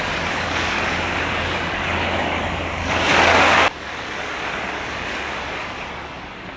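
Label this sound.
waves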